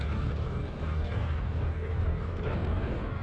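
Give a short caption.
Motorcycle running while being ridden, with wind and road noise on the action-camera microphone.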